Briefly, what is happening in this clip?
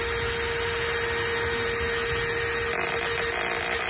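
Milwaukee Fuel cordless drill spinning a paddle bit into a wooden gate post to bore a pilot hole for a hinge hanger.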